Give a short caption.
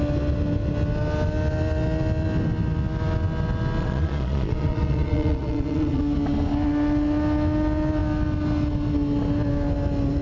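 Kawasaki Ninja sportbike engine heard from on board while riding, running at steady revs with its pitch drifting slowly up and down.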